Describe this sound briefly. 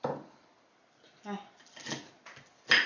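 Chopsticks and a spoon knocking and scraping on ceramic plates and bowls while food is served at the table, as a few separate clinks.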